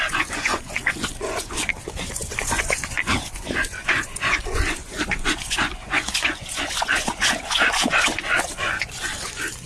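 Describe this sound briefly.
Dogs lunging and snapping at the water jet from a garden hose, with water spattering and many quick, irregular splashes and jaw snaps mixed with dog sounds.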